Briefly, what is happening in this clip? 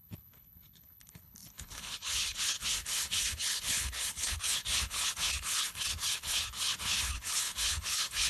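Sandpaper rubbed by hand over a dried patch of filler, 120 grit to start. Some faint scrapes and handling come first.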